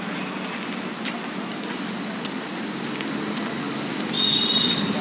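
Footsteps of a person walking on a packed-dirt path, soft scattered steps over steady outdoor ambience. A brief high chirp sounds about four and a half seconds in.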